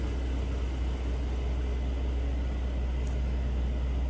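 Steady low hum under an even hiss, unchanging throughout, with a faint tick about three seconds in.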